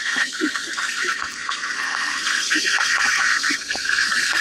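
Dawn ambience on open grassland: a steady high-pitched chorus that swells in the middle, with scattered faint ticks and a few faint short low calls.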